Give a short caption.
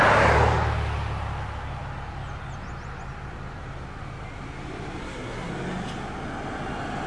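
Vehicles passing on a road, over a steady low hum. It opens with a loud rush of noise that cuts off suddenly.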